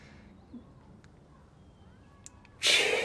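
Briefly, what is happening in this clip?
A person breathing out heavily in sighs.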